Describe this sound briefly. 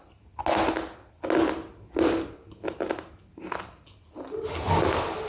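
A person chewing a mouthful of dry white clay.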